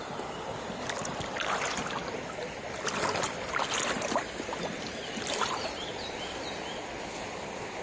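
Shallow river water running over pebbles, a steady rush, with a spell of louder splashing and trickling in the middle.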